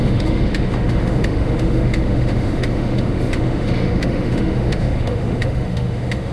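Car engine idling, heard from inside the cabin, with the turn-signal or hazard indicator ticking steadily at about two clicks a second. A steady hum in the mix stops a little after halfway.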